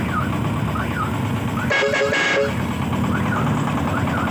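Diesel engine of a công nông farm truck running steadily on a test drive. A vehicle horn sounds twice briefly about two seconds in.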